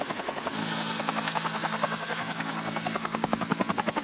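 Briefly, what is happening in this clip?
Two-bladed utility helicopter running close by, rotor turning: a steady high turbine whine over rotor wash noise, with a rapid rhythmic blade beat. The sound jumps in level a few times where the shots change.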